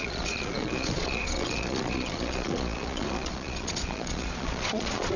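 Crickets chirping faintly in an even rhythm, about two chirps a second, fading out past the middle. Soft clicks run throughout, and a brief cluster of clicks and a rattle near the end come from venetian blind slats being pushed aside.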